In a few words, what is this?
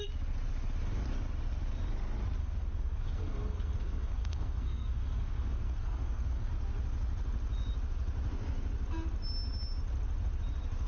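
car horn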